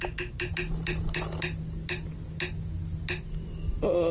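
Phone roulette-wheel app ticking as its spun wheel slows down, the clicks coming further and further apart until they almost stop. Near the end a held, wavering tone comes in.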